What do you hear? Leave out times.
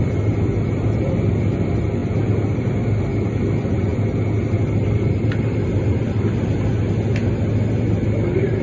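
Steady, unchanging low machine hum of café equipment, with a few faint ticks.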